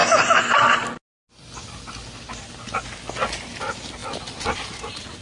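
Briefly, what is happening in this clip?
A thump as a small puppy tumbles on a carpeted staircase.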